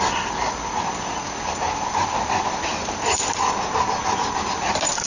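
St. Bernard puppy panting during play, with a few short sharp clicks about three and four and a half seconds in.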